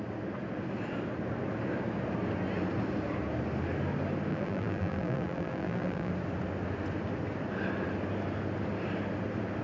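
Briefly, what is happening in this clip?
Fire-apparatus engines running steadily, with indistinct voices.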